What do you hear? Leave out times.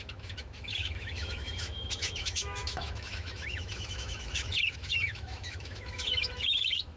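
Budgerigars chirping and chattering almost without pause.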